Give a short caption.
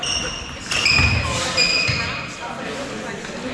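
Badminton doubles rally on a wooden sports-hall floor: sharp racket strikes on the shuttlecock, shoes squeaking and feet thudding on the boards, in a large echoing hall.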